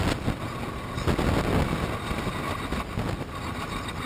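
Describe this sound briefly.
Radio-controlled scale Land Rover Defender crawler working over loose stones and dirt: its small electric motor and gears whine faintly, rising and falling with the throttle, and its tyres crunch on gravel.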